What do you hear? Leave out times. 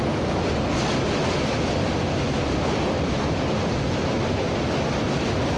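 Passenger train running over a steel truss bridge: a loud, steady rumble with the clatter of wheels on the rails.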